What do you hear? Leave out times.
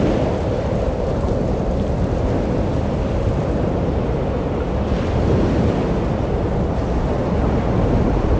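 Sea surf and wind.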